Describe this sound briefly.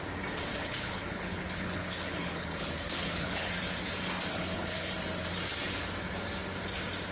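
Diesel engine and hydraulics of a Liebherr 954C high-reach demolition excavator running steadily, with a whine that comes and goes. Over it come short crunches of concrete breaking and rubble falling.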